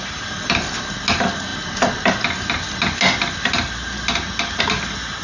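Wooden spoon stirring chopped onions in a non-stick frying pan: a dozen or so irregular knocks and scrapes of the spoon against the pan, starting about half a second in and stopping about a second before the end.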